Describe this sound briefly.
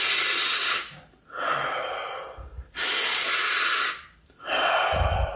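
A man's deep, forceful breathing in a breathing exercise.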